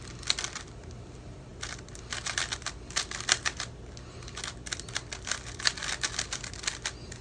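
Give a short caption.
Plastic 3x3 Rubik's cube being turned fast by hand during a speed solve: rapid clacking clicks in bursts, with short pauses between bursts. A low steady hum runs underneath.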